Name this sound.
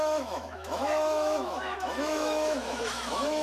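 moaning sound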